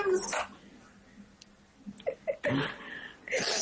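A woman laughing briefly, then the sound drops out to silence for over a second. A few faint clicks follow, and short bursts of voice come back near the end.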